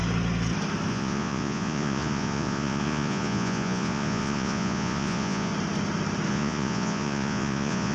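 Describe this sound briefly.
Truck engine running under load, heard from inside the cab.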